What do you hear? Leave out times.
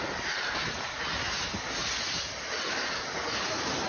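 Amtrak Acela Express high-speed trainset passing through.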